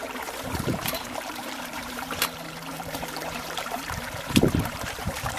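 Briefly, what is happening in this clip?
Muddy water trickling steadily through a small channel cut in a rice-paddy bank, with a few sharp splashes and knocks.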